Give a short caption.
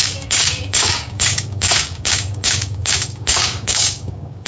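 Walther CP99 Compact CO2 blowback BB pistol fired in quick succession.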